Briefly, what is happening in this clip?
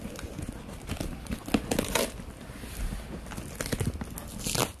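A shipping package being handled and opened by hand.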